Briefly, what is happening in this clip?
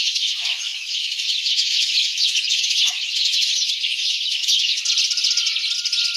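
Many small songbirds chirping and twittering together in a dense, unbroken chorus at a steady level.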